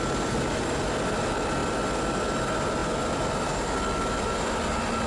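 Cabin noise inside a running Bell CH-146 Griffon helicopter: a loud, steady drone from its twin turboshaft engines and rotor, with a high whine held over it.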